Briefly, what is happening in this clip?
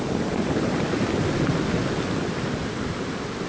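Ocean surf breaking and washing up a sandy beach.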